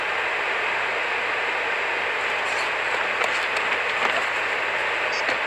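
Steady hiss of wind-driven snow against a moving car, heard from inside the cabin, with a few faint ticks in the second half.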